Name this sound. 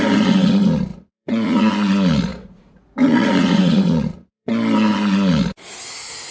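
animal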